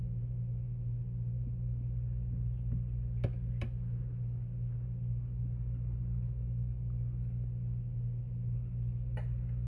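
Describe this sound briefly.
Steady low electrical or motor hum, with a few short faint clicks and knocks scattered through it.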